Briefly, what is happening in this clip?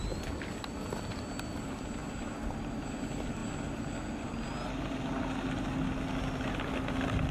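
Radio-controlled floatplane's motor and propeller running at takeoff power as it runs across the water and lifts off.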